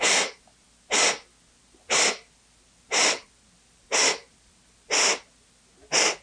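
A woman taking short, quick sniffs in through the nose, seven evenly spaced, about one a second, each a brief hiss. This is the yoga air-packing breath: the lungs are filled in small stages on one long inhale.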